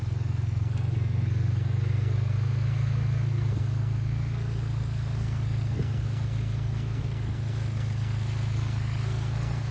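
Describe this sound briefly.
Vehicle engine droning steadily while driving, heard from inside the cab, with a steady hiss of rain and tyre noise.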